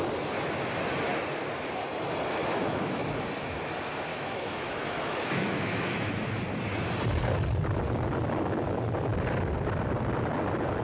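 Water rushing and steam hissing in a flooding ship's engine room, a dense continuous noise; about halfway through a deep rumble comes in and the whole grows louder.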